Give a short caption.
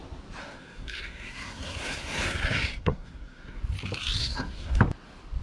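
Fillet knife cutting and scraping through a mahi-mahi's flesh and skin in uneven strokes.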